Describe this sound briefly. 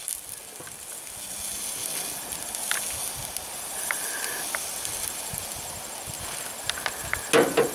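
Outdoor ambience with a high, steady insect trill, a low hum and scattered clicks.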